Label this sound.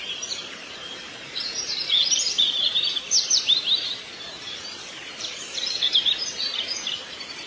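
bird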